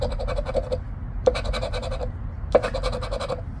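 A round scratcher tool scraping the latex coating off a Florida Lottery $500 Madness scratch-off ticket. It goes in rapid strokes, in three bursts with short pauses between.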